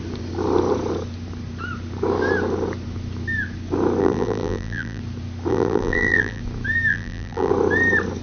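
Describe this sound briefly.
One-week-old kittens cheeping.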